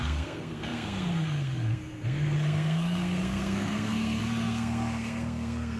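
Off-road 4x4's engine revving hard under load on a loose dirt climb. The revs fall away about one and a half seconds in, then climb back and hold high.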